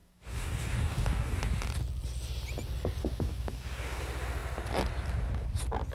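A boy blowing into a long rubber balloon to inflate it, with a few small handling clicks, over a steady outdoor background hiss.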